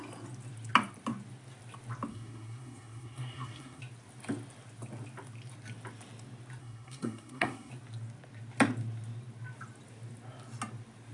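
Meatballs simmering in gravy in a metal pot, with small bubbles popping and a metal spoon knocking and scraping against the pot several times, over a steady low hum.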